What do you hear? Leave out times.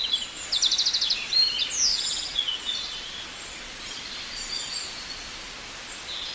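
Several birds chirping and calling in short, irregular phrases over a faint steady hiss.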